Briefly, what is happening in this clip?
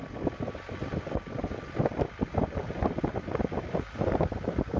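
Wind buffeting the microphone.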